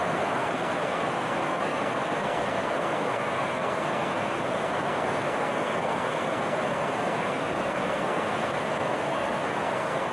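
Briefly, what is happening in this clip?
River rapids.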